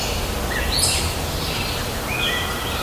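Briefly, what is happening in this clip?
Outdoor ambience: birds giving short, high chirps and whistles again and again over a steady low rumble.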